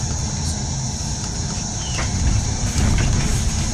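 Mercedes-Benz Citaro G articulated city bus heard from inside the cabin: its diesel engine and running gear rumble as the bus pulls away and grows louder about two and a half seconds in. A sharp knock comes near the end.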